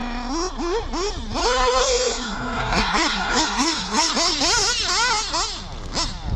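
Nitro RC buggy's FX two-stroke glow engine revving, its pitch held briefly near the start and then rising and falling again and again in quick succession as the throttle is worked at high revs.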